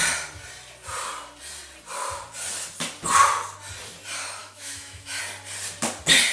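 A woman breathing hard through a fast set of wide-stance squats, huffing out a breath about once a second, with a few sharp thuds.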